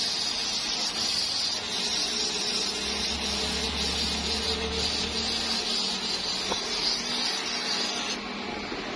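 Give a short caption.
Water spraying from a garden-hose spray nozzle onto a car's radiator and engine bay.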